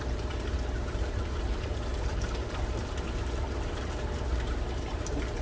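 Steady trickle and splash of water falling from a vertical aquaponics grow tower into the fish tank.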